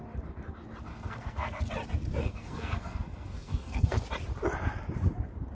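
A springer spaniel panting hard at close range, a quick irregular run of breaths through the middle few seconds, with wind rumbling on the microphone.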